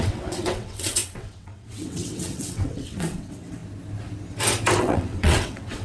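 Kitchen handling noises: scattered clicks and knocks as a jar of cashew butter is fetched, with the loudest knock about five and a half seconds in. A steady low hum runs underneath.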